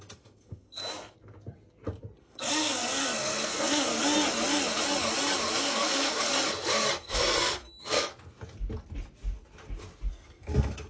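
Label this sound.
cordless drill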